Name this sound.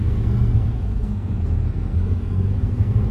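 traffic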